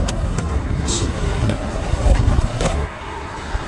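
Car cabin noise heard from the back seat of a moving car: a steady low rumble of engine and road, with a few light clicks. The rumble eases a little near the end.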